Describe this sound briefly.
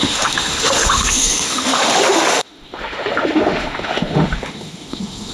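Kayak forcing its way through reeds and tall grass at the water's edge: rustling and scraping of stems against the hull and body, with light water trickle and splashing.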